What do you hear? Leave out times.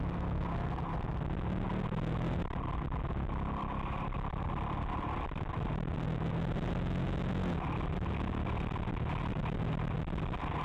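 Motorcycle engine running on the move, its note rising and falling as it is ridden through bends, under loud wind and road noise on a bike-mounted camera's microphone.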